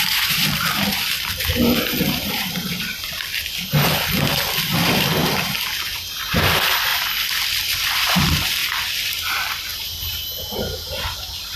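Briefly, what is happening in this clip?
Dry bamboo leaves rustling and crackling as a hand rummages and digs through a loose pile of them on a large taro leaf, in irregular handfuls.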